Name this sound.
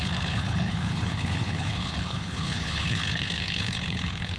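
armoured vehicle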